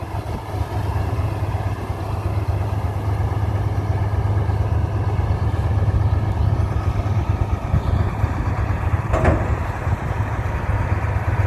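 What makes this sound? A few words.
combine harvester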